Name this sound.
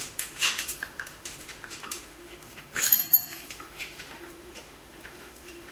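dog chewing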